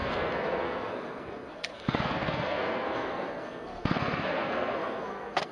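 Submachine gun firing on full auto: three bursts of about a second each, roughly two seconds apart, each trailing off in an echo.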